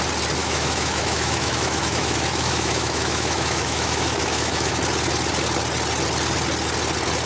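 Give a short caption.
Rolls-Royce Merlin V-12 aero engine on a de Havilland Mosquito running steadily at idle with its propeller turning.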